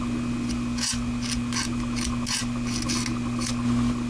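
Hand tool working a small plastic model part, the fan belt and pulleys of a 1/25 scale engine: short, irregular scrapes and clicks, the sharpest about a second in.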